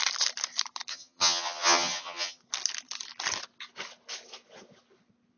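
Foil wrapper of a baseball card pack crinkling and tearing as it is ripped open, in a run of irregular crackles that die away near the end.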